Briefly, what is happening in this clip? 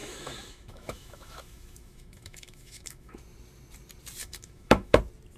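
Clear plastic trading-card sleeve rustling and crinkling as a card is handled and slid into it, with scattered light clicks.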